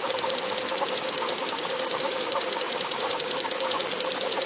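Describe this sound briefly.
Steady mechanical hum with a fast, even ticking, heard underwater through a submerged camera towed behind a moving kayak.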